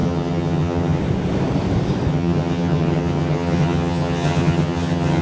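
New York City subway train running at speed underground, heard from inside the car: a steady, low rumble of wheels and running gear with a faint hiss over it.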